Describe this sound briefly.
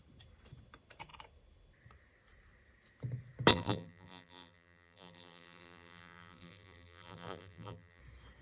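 Small metal clicks and light scraping as the parts of an old pump oil can are handled and taken apart.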